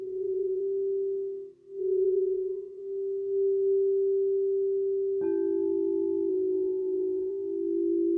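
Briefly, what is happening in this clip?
Crystal singing bowls ringing in long, pure tones that pulse slowly.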